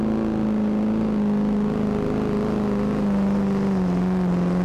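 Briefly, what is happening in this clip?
Diesel pickup truck engine under full load pulling a weighted sled, running at a steady high pitch that sags slightly.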